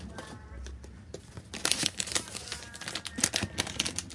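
Kraft paper envelope and paper sticker sheets being handled, rustling and crinkling in quick irregular bursts that start about two seconds in.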